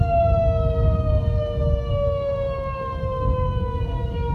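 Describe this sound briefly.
Outdoor tornado warning siren wailing.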